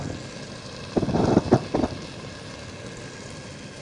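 Rice sizzling faintly in butter and oil in a pot, with a short scratchy burst of handling noise from about one to two seconds in.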